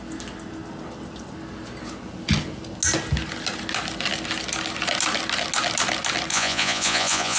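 Wire whisk beating ranch dressing in a stainless steel bowl: rapid, irregular clicking and scraping of the wires against the metal, starting about two and a half seconds in after a thump. There is a low thump near the end.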